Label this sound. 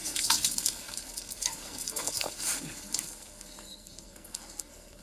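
climber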